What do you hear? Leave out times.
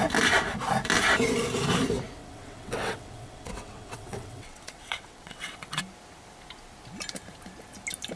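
Kitchen handling noises.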